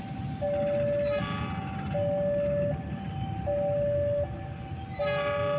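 Railway level-crossing alarm sounding a steady two-tone ding-dong, the tones alternating about every three quarters of a second, warning that a train is approaching. Twice a brief horn sounds over it, about a second and a half and about five seconds in.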